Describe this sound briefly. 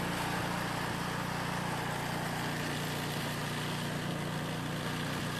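A few clicks.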